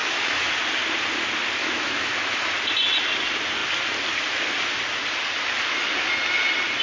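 Heavy tropical rain falling steadily, an even hiss. A few short, high-pitched tones cut through it about two and a half seconds in and again near the end.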